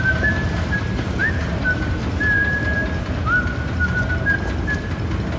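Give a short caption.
A whistled line of high held notes linked by short upward slides over a steady low rumble of factory machinery.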